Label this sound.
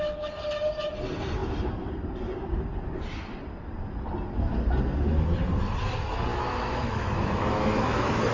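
horn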